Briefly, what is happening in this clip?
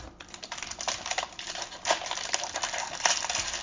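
Foil wrapper of a Bowman baseball card pack crinkling and crackling as it is torn open by hand and the cards are pulled out.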